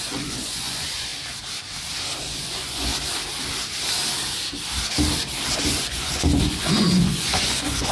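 Rubbing and scratching sounds, with a few soft knocks and a louder thump about seven seconds in.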